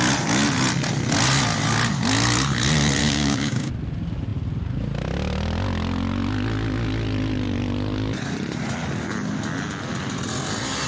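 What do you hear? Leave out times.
Sidecar motocross outfits' motorcycle engines revving hard and accelerating through corners on a dirt track, pitch rising and falling with the throttle. The engine sound changes abruptly a few times as one outfit gives way to the next.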